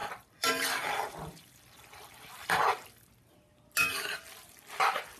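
Metal spoon stirring spaghetti and meat sauce in a large metal pot: a few separate strokes, each a short scrape or knock of the spoon against the pot with a brief ring, with quiet gaps between.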